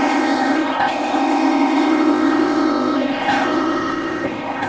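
Ice hockey arena goal horn sounding after a goal: a loud, steady, deep blast with a short break about half a second in, then a second long blast that stops near the end.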